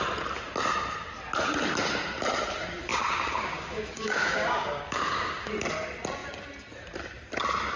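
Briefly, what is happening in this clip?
Pickleball paddles striking a hard plastic pickleball in rallies: sharp pops at irregular intervals, some coming in quick runs. They ring in a large indoor hall over people's voices talking.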